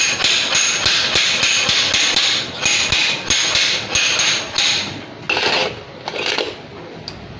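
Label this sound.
hammering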